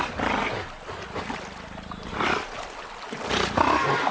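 Giant otters giving harsh alarm snorts and growls at a jaguar, in several sharp, breathy bursts a second or so apart.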